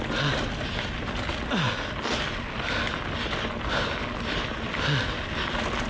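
A person breathing hard, with three loud, short exhales or grunts that drop in pitch, over a steady low rumble.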